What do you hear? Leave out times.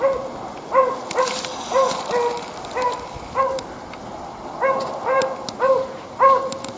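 Beagle baying.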